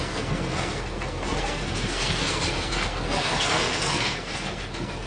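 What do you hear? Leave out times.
Freight cars rolling past on steel wheels: a steady rumble and clatter over the rails, swelling loud several times.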